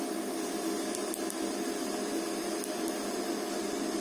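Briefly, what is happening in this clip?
DC TIG welding arc on stainless steel with filler wire being fed: a steady hiss with a low hum and a few faint ticks.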